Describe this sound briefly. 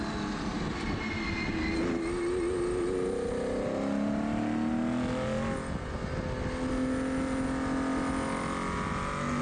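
Porsche 917/10's fuel-injected flat-12 engine heard from the cockpit at racing speed, climbing in pitch through the gears with each upshift dropping the note back.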